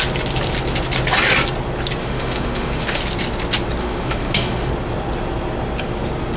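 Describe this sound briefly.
A person chewing and eating close to the microphone, with scattered short, sharp mouth clicks and smacks over a steady low hum.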